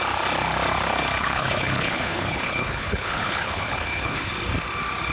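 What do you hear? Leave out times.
Air ambulance helicopter running on the ground with its rotors turning: a steady turbine whine over the rotor noise, with a few brief knocks.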